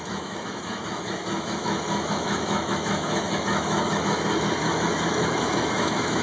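Volvo 245 engine idling steadily while being run on Seafoam engine cleaner, still running rather than stalling on the cleaner.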